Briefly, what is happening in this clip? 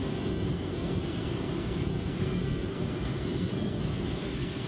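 Steady low roar of a glassworks hot shop: gas-fired furnaces and glory hole burners with ventilation running.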